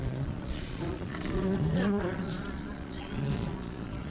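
Honeybees buzzing at a hive entrance, single bees flying close past so that their hum glides up and down in pitch, with one louder close pass about two seconds in.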